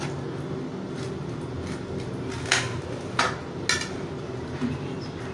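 Kitchen knife cutting through a toasted bread slice on a serving plate, the blade clicking against the plate; three sharp clicks about two and a half to three and a half seconds in are the loudest.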